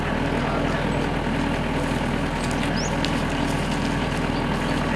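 A tractor engine idling steadily, a low even hum, with a few faint clicks and one short high chirp about three seconds in.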